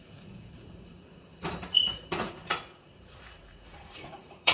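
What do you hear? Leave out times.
Kitchen utensils and a saucepan knocking against a gas stove's grates.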